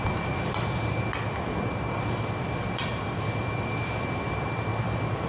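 Steady factory machinery hum with a thin high whine over it. A few sharp clicks fall in the first half, four in all.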